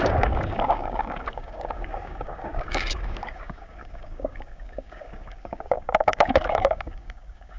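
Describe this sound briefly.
Sea water splashing and gurgling against a camera held at the surface and dipped under it.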